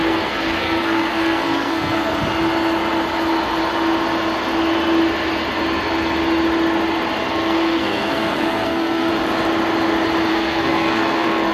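Boeing 777-200ER's Pratt & Whitney PW4000-series turbofans running at idle thrust as the airliner taxis. A steady jet hum with one held mid-pitched tone over a broad hiss.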